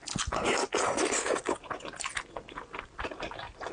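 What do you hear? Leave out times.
Close-miked eating: biting and chewing soft skewered fish cakes and fish balls.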